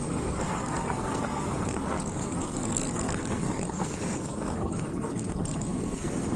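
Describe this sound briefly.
Motorcycle engine running steadily while under way, with wind noise on the microphone.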